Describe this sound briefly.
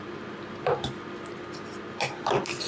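Kitchen sounds: scattered sharp clicks and knocks of utensils and dishes over a steady low hum, with a faint water sound.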